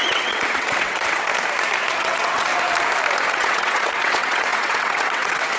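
Audience applauding steadily: a dense, even patter of many hands clapping at once.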